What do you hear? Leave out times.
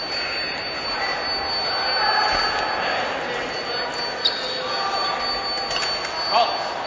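Chatter of many voices echoing around a large gymnasium.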